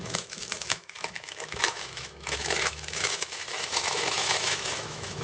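Clear cellophane shrink-wrap crinkling and tearing as it is peeled off a small product box, in irregular crackles that come thicker in the second half.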